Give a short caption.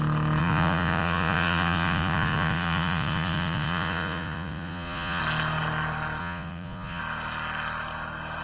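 Paramotor's Honda-clone single-cylinder four-stroke engine and propeller running at full power through the take-off run.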